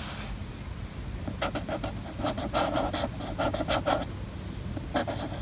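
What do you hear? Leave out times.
Felt-tip marker scribbling on paper, faint quick scratchy strokes in runs with short pauses as the tip is lifted and moved.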